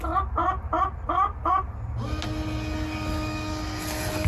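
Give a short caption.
Hens clucking in a run of short calls.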